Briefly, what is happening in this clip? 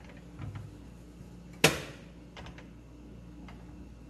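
Silicone spatula stirring thick sauce in a metal frying pan.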